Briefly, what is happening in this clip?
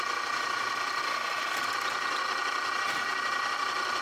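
Old drill press running and drilling a 21/64-inch hole through a soft steel pipe fitting. Its motor gives a steady, loud whine that starts abruptly.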